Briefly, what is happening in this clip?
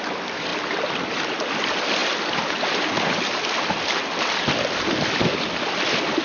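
River water rushing and splashing around a packraft in a shallow stretch, with frequent short splashes.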